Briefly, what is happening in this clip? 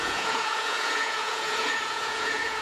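Munich S-Bahn class 423 electric multiple unit passing close by at speed.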